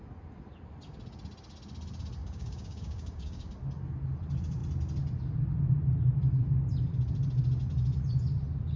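Domestic cat purring close to the microphone, a steady low hum that grows much louder about three and a half seconds in.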